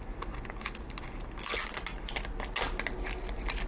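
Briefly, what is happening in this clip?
Crinkling and tearing of a thin printed plastic wrapper being peeled off a Toy Mini Brands capsule.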